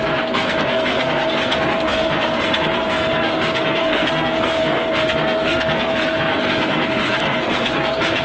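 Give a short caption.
Old Ruston-type stationary diesel engine running steadily, with a constant whine over its fast, even beat.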